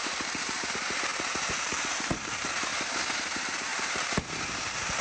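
Fireworks crackling: a dense, rapid run of small pops, with two louder bangs a little over two seconds in and again past four seconds.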